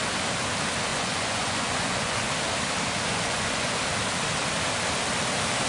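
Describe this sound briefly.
Mountain stream cascading down a rocky waterfall, its white water rushing in a steady, even hiss.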